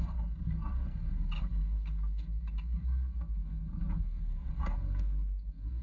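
Toyota rock crawler's engine running with a steady low rumble as it crawls up sandstone ledges, with scattered sharp clicks and knocks several times along the way.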